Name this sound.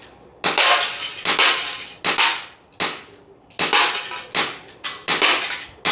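airsoft pistol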